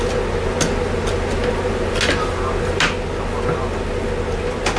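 Scattered clicks and taps as hands work on the parts of a Stihl MS 250 chainsaw, with one sharper knock about three seconds in, over a steady low hum.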